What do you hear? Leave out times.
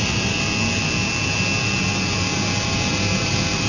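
DMU 5-axis CNC machining centre milling a metal workpiece. The spindle and cutter give a steady high-pitched whine over a constant cutting hiss.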